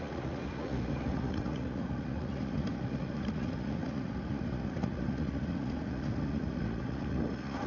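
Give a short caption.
Xootr kick scooter rolling on asphalt: a steady rolling noise from its small wheels.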